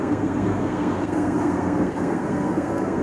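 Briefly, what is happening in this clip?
Steady low background hum, like a fan or air conditioner running, with a few faint clicks.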